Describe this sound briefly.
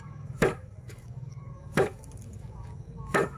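A bundle of dried broom grass being swung overhead and beaten down onto a board, threshing the flower heads.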